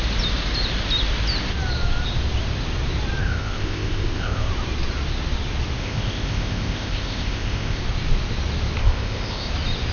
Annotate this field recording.
In the morningtime on a mild sunny summer day at a lake. The sounds of the morning birds, wind waves crossing the lake and mving the reed, a plane crossing the sky. international sound ambiences - topographic field recordings and social ambiences